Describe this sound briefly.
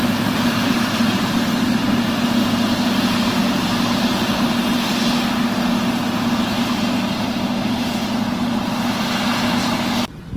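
Motor grader's diesel engine running steadily while it cuts and pushes soil with its blade: a continuous low drone with a strong hum.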